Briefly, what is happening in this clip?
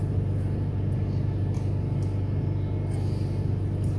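Steady low background hum at an even level.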